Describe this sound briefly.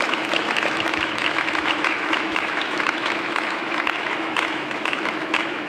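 Scattered applause from a small crowd, with individual claps heard distinctly throughout.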